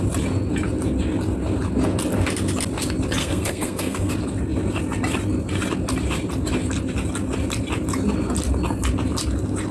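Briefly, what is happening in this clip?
Close-miked chewing and wet mouth sounds of someone eating rice and curry by hand, with many small clicks and the squish of fingers mixing rice on a steel plate.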